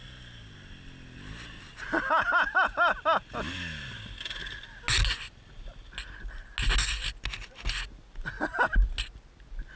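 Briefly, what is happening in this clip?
BMW GS boxer-twin adventure motorcycle engine running low and revving briefly as the heavy bike is ridden at a crawl down a steep, rutted dirt trail.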